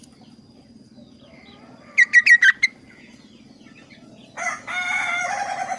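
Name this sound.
songbird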